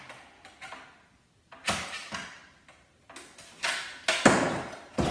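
Scattered clicks, snaps and knocks of hands working a CRT monitor's copper cord, the coil wrapped around the picture tube, free of its zip ties and the metal chassis. The sounds come one by one with short quiet gaps, the loudest toward the end.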